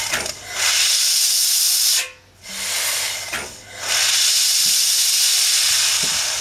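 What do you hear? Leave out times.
Steam engine running slowly, its steam exhausting in loud hissing puffs.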